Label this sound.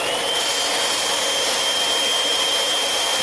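air pump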